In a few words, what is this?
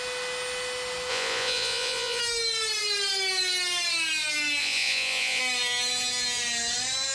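rotary tool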